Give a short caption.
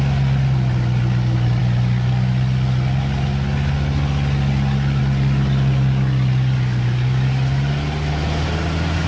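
Off-road vehicle's engine running at a steady low speed, heard from inside the cab.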